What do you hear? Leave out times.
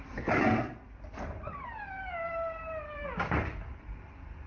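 Small minibar fridge being opened: a loud bump and a knock.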